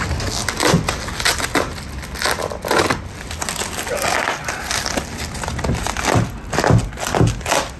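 Packing material crinkling and rustling as it is handled and pulled from a shipping box, with irregular sharp crackles that come thicker in the last few seconds.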